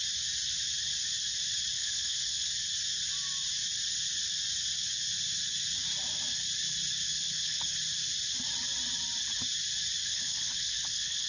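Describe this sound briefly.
Steady, high-pitched drone of insects in the tree canopy, unbroken throughout, with a few faint short chirps now and then.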